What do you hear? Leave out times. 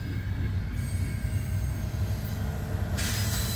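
Double-stack intermodal freight train's loaded well cars rolling past at close range: a loud, steady rumble of steel wheels on rail, with high-pitched wheel squeal that comes and goes.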